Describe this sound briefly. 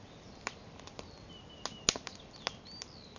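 Wood bonfire of burning logs and branches crackling.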